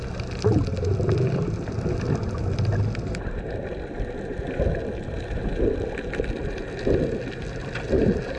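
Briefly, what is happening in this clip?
Muffled water sloshing and gurgling picked up by a camera held underwater, rising and falling irregularly without a steady rhythm.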